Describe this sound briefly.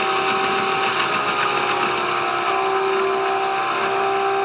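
Diesel railcar running.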